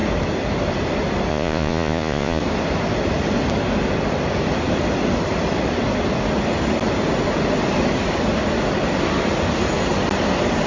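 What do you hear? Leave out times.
Container freight train's flat wagons rolling past steadily, a continuous noise of wheels on rail.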